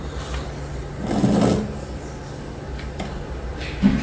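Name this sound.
electric motor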